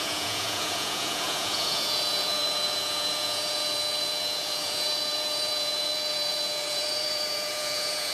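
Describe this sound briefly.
Multi-head CNC router's spindles running at high speed and cutting a carved door-panel pattern into a wooden board. The cutting noise is steady and loud.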